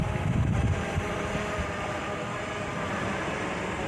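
Steady whirring hum of a small quadcopter drone in flight, with wind rumbling on the microphone, gustier in the first second.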